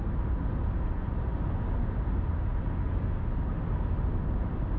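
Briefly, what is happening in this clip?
Steady road noise of a car cruising at highway speed: a low, even rumble with a faint steady high tone running through it.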